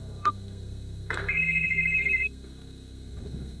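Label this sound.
phone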